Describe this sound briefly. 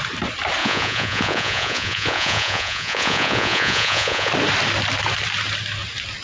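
Dense crinkling and rustling of a plastic fruit bag and banana leaves as a bagged banana bunch is handled.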